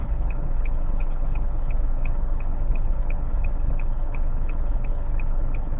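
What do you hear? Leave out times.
Inside a moving Nissan sedan: a steady low rumble of engine and road.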